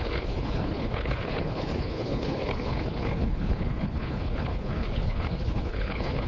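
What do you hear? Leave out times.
Wind buffeting the microphone at speed, mixed with the steady rumble of longboard wheels rolling on asphalt.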